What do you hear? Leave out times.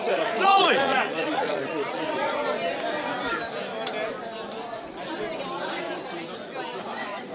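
Crowd chatter: many people talking at once in a packed room, no single voice clear.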